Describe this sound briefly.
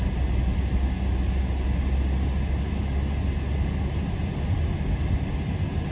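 Steady low engine drone and tyre-on-road noise inside the cabin of a moving car.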